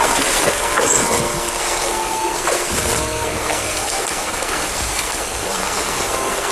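Shallow stream rushing over rocks, with a few short splashes of feet wading through the water.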